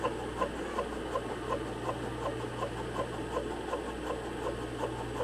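Milling machine boring head turning slowly in low range, its single-point boring bar cutting inside the steel eye of a cylinder rod, over the steady hum of the mill's motor. A short tick comes about three times a second: the cutter is biting harder on one side of the bore, which the operator puts down to the head not being perfectly centred.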